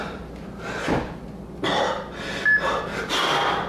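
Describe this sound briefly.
Heavy, rhythmic breathing of a lifter doing double kettlebell jerks.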